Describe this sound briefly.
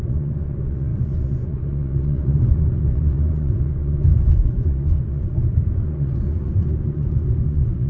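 Steady low rumble of a car driving along a road.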